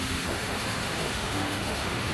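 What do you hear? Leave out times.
Angle grinder with an abrasive disc grinding down a weld bead on a thin steel tube: a steady, harsh grinding noise of disc on metal.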